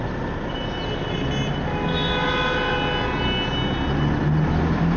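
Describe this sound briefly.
Street traffic: a steady rush of passing vehicles.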